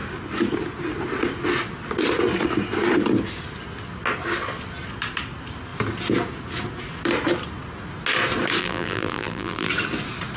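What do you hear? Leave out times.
Irregular plastic clicks, knocks and rattles from a welding helmet being handled on a wooden table while its auto-darkening lens cartridge is unclipped and taken out. There are a few heavier knocks against the table along the way.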